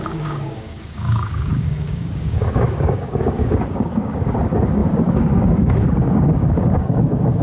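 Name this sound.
lion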